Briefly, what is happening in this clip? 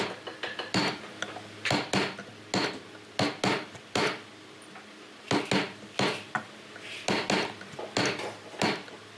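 Wooden mallet striking the handle of a steel chisel to chop square mortises in a wooden block. Sharp knocks come in short runs of a few blows with brief pauses between them.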